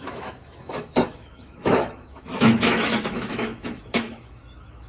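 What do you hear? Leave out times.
Scattered sharp clicks and knocks as parts on the opened front of an engine are handled.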